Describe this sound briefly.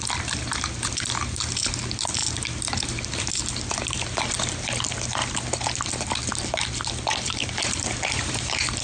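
A German Shepherd licking peanut butter off a spoon.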